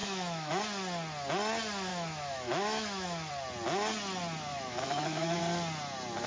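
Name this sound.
motorcycle exhaust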